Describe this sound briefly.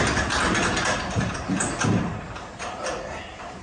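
Knocks, clanks and rattles of someone climbing the steel access ladder of a John Deere combine.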